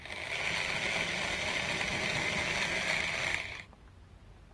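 Cheap electric screwdriver motor unit built into a modified Plarail toy train, spinning its step drill bit against cardboard with a steady mechanical whir; it dips briefly at the start, then runs on and cuts off suddenly about four seconds in.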